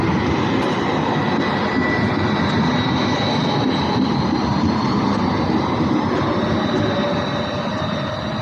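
Low-floor tram driving away along its track: a steady electric whine over a rumbling running noise, slowly fading toward the end.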